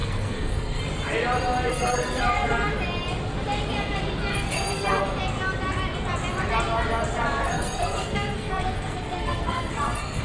yokohama, chinatown, man with bell
At the west side entrance to Yokohama chinatown. A chinese man with a bell announcing his shops goods. In the background steps and voices of passengers.
international city scapes - social ambiences and topographic field recordings